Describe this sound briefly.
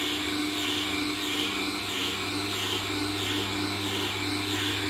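Tormek sharpening machine running with a steady low hum while a knife is drawn slowly along its honing wheel.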